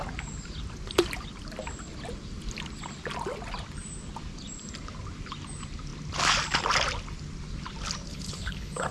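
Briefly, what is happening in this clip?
Paddle strokes in calm river water around a stand-up paddle board: irregular drips, small splashes and light knocks.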